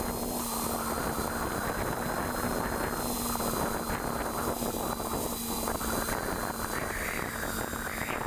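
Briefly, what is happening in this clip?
TBS Discovery quadcopter's electric motors and propellers humming at a near-steady pitch, heard up close from on board.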